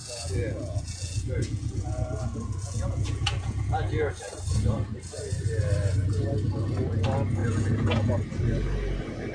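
Kit car engine running at low revs through its exhaust as the car is manoeuvred, a steady deep pulsing beat that drops away briefly about four seconds in, then comes back louder.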